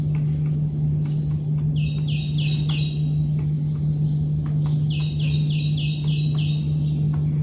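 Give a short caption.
Small birds chirping.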